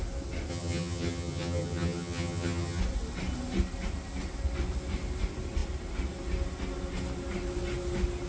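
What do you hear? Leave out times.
Steam train of the Disneyland Railroad, hauled by the Fred Gurley locomotive, heard from on board: a steady rumble with a regular clatter and steam hiss.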